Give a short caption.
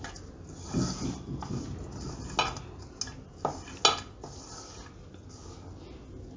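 A hand mixing crumbly roasted mawa with chopped nuts, grated coconut and raisins in a stainless steel bowl: soft rustling and scraping, with several sharp clicks against the steel scattered through.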